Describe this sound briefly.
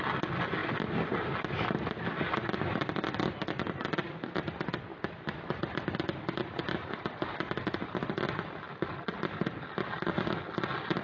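Kerala festival fireworks (vedikettu): a dense, unbroken barrage of firecracker bangs that run together into a continuous rattling din, without any pause.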